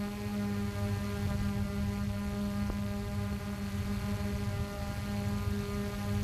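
Multirotor drone's motors and propellers whining at a steady pitch while it hovers, heard close up from the drone's own onboard camera.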